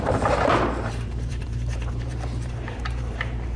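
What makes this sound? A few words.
hand tools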